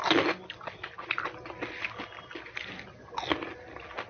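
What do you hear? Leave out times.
A person biting into and chewing crisp pani puri (golgappa) shells: a series of sharp crunches with chewing between them, three crunches louder than the rest.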